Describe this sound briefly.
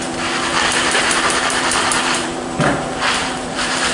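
Wet hands and a soap bar rubbing a beard and working it into a lather.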